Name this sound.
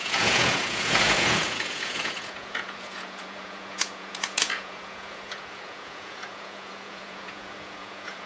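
sewing machine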